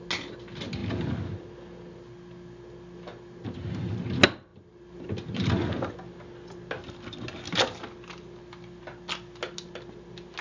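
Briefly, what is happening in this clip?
Wooden desk drawer being worked open by hand: scattered clicks, knocks and rattles.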